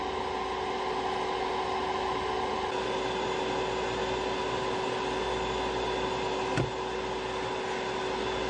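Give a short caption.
Soldering fume extractor fan running with a steady hum and a constant tone.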